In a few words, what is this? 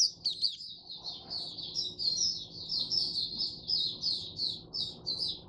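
white-eye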